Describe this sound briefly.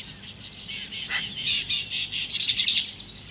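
A steady high insect drone, like crickets, under a chorus of small wild birds chirping and twittering in bursts.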